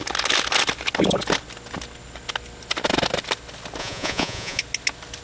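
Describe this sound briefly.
Loose insulated wires of an engine wiring harness being handled and pulled, rustling and ticking against each other in irregular bursts.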